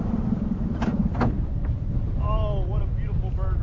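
Small boat outboard motor running at low speed under a steady rumble of wind on the microphone, with two sharp knocks about a second in. A voice briefly near the end.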